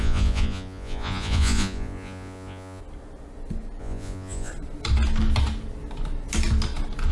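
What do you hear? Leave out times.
Typing on a computer keyboard: irregular keystrokes in a few short runs with pauses between.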